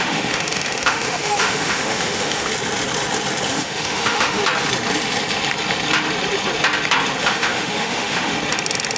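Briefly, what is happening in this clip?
A long metal ladle stirring and scraping chicken frying in a large iron kadai: irregular scrapes and clicks of metal on metal over a steady sizzle.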